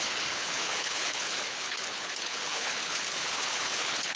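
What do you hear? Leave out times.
Heavy rain pouring down in a thunderstorm: a steady, dense hiss of rain on surfaces.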